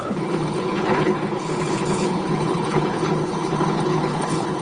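Benchtop drill press running with a steady motor hum that comes in just after the start, its bit boring a hole through a forged-iron tsuba blank.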